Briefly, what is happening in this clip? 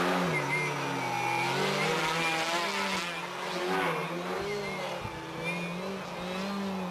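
Engine and propeller of a 2-metre Sebart Su-29 model aerobatic plane running hard, its pitch swinging up and down again and again as the throttle is worked to hold a nose-up hover.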